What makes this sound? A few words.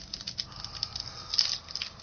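card pack wrapper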